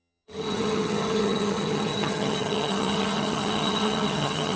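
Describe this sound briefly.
A canister vacuum cleaner running steadily.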